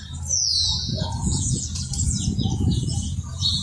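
Small birds chirping: a busy run of short, high calls with one clear falling note about half a second in, over a steady low rumble.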